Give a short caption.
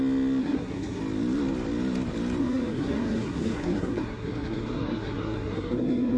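Dirt bike engine ridden off-road.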